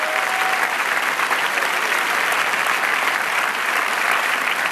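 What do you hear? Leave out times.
Large audience applauding steadily, a dense, unbroken clapping at the curtain call of an opera performance.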